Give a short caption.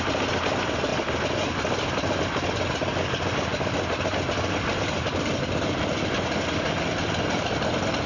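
Douglas A-26 Invader's Pratt & Whitney R-2800 radial engine idling steadily just after start-up, one engine running while the other stays stopped.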